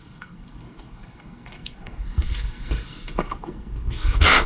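Small clicks and rattles of a cordless drill being handled as a Torx bit is fitted into it, with one short, louder burst of noise near the end.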